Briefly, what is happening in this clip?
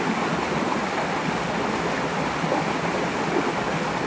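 River water flowing over rocks, a steady unbroken rush.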